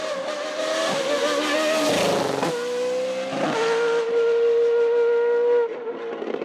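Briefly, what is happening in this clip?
Formula Renault 3.5 V8 race engine idling steadily.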